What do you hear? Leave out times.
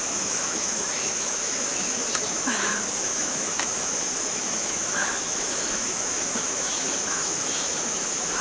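Steady high-pitched drone of insects in the forest, unbroken throughout.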